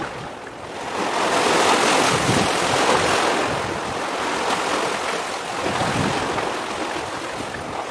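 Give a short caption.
Sea waves washing in steadily, with some wind.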